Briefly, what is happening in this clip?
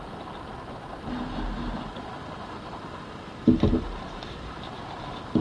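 Handling noise at a sewing machine.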